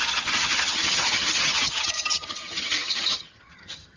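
Boiled beach clams being tipped into a steamer pot to drain off their cooking water. Their shells clatter against each other and the pot in a dense rattle that stops about three seconds in, followed by a single knock near the end.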